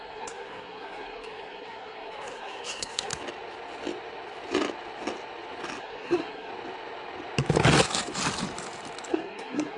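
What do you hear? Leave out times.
Close-miked crunching of hard frozen buckwheat chunks being bitten and chewed: scattered small crackles.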